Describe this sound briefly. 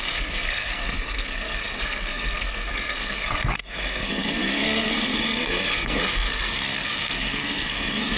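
KTM dirt bike engine being ridden, its pitch rising and falling again and again as the throttle is worked, over a steady low rumble.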